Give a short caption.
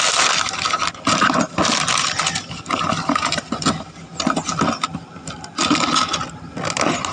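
Plastic courier mailer bag being torn open and crinkled by hand, in irregular bursts of rustling with a few sharp, loud rips.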